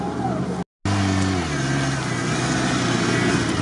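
Off-road truck's engine running close by. The revs drop in two steps about one and a half seconds in, then it runs steadily. The sound cuts out briefly about a second in.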